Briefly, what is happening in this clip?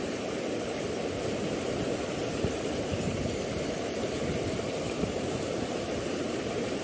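Steady rushing of water flowing through a small stone-lined irrigation channel that is running high.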